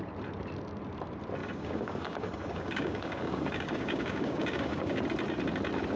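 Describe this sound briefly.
Mobility scooter wheels rolling across the wooden plank deck of a cable suspension bridge.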